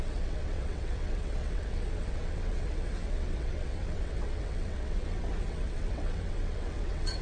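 Steady low electrical hum with a hiss over it, unchanging, and a faint click near the end.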